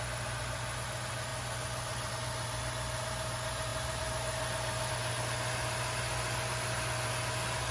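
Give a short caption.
Ford FPV GT Cobra's Boss 302 V8 engine idling steadily with the bonnet open.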